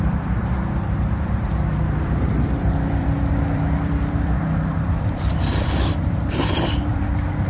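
Two loud slurps of thick udon noodles sucked up in long pulls, about five and six seconds in, over a steady low hum.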